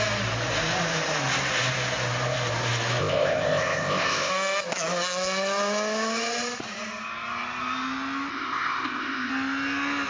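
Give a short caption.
Rally car engines at full throttle on a special stage, several cars passing in turn. Each engine climbs in pitch and drops back as the driver shifts gear and lifts for corners.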